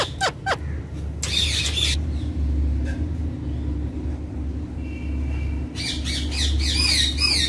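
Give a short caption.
Female Indian ringneck parakeet calling and chattering.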